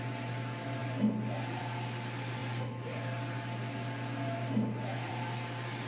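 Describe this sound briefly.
Wide-format inkjet printer with an XP600 printhead printing uni-directionally: the carriage motor whines up and down as the head sweeps across.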